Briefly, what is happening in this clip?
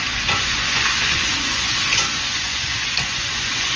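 Sliced zucchini sizzling in hot oil in a frying pan over high heat, stirred and tossed with two wooden spoons. The spoons click against the pan now and then over the steady sizzle.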